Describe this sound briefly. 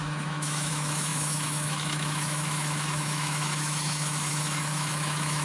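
Electric grinder running steadily, with a low motor hum and a continuous hiss as metal is worked against the wheel.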